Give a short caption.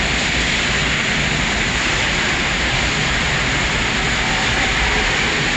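Heavy thunderstorm rain falling in a steady hiss.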